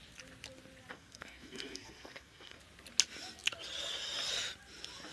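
Close-up eating sounds of a person eating rice and chicken curry with his hand: scattered wet mouth clicks and lip smacks, with a sharp click about three seconds in. About four seconds in comes a hissing rush of air lasting about a second.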